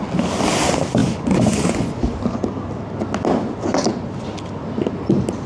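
Plastic clips on the bottom of a cardboard box being pinched and pulled out one after another: a soft rustling scrape, then several sharp clicks and knocks.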